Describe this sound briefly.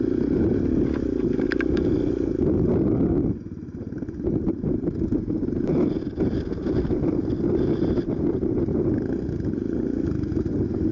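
Single-cylinder engine of a Suzuki DR dual-sport motorcycle running steadily as it is ridden over a muddy track.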